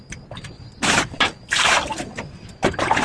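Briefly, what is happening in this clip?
Hands working raw rohu fish pieces in a steel bowl of water: irregular wet splashes, drips and sloshing.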